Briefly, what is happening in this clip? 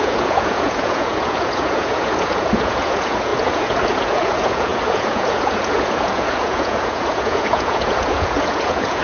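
Forest stream running: a steady, even rush of flowing water.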